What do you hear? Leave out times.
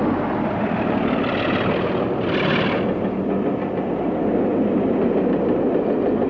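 Diesel-electric locomotive running under power with a train, a steady engine sound.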